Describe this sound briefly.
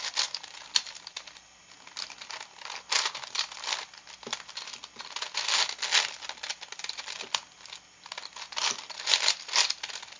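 Plastic layers of a V-Cube 7 (7x7x7 puzzle cube) being turned quickly by hand: many short, irregular clicking and scraping turns.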